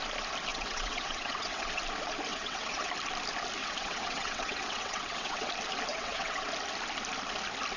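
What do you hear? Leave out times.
Steady running water, like a flowing stream, with a dense, even rush that does not change.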